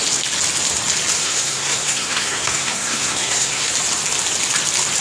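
Steady rain falling, a dense even hiss full of small drop ticks.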